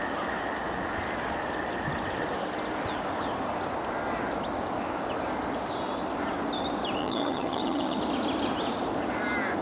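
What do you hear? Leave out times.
Many short bird calls and chirps all through, over a steady outdoor rushing noise.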